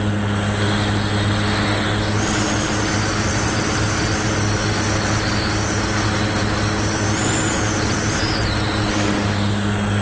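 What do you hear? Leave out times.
Electric motor and spinning propeller of a Multiplex Moviestar RC plane, heard from a camera on board: a steady drone over rushing air. A thin high whine rises and falls a few times.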